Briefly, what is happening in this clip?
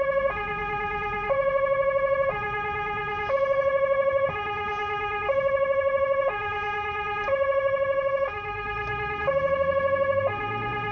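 Two-tone emergency-vehicle siren, heard from inside the car's cabin.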